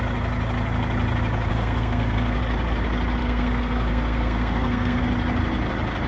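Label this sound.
truck engine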